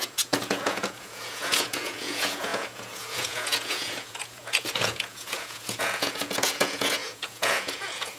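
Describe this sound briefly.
A pet rat's claws scrabbling and clicking on a hard surface as it scampers about and plays with a hand.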